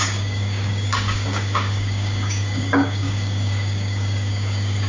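Metal spoons clinking against ceramic plates and bowls during a meal, four short separate clinks over the first three seconds, over a steady low hum.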